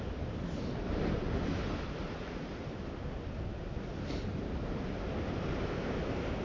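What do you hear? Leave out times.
Rough sea surging and breaking against a rocky breakwater, with wind buffeting the microphone as a low rumble.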